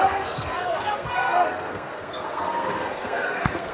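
A basketball being dribbled on a hardwood court, irregular bounces over a steady arena crowd noise, with one sharper bounce near the end.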